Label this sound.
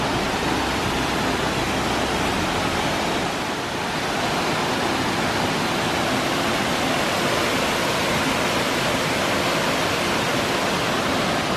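waterfall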